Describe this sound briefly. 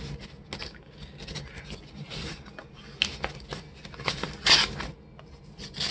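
Paper rustling, rubbing and scraping in irregular bursts as a greeting card is handled and opened out of its envelope.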